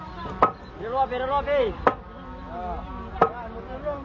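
Three sharp, ringing knocks about a second and a half apart from work on the timber blocks under a wooden pinisi hull, with men's voices calling out between them.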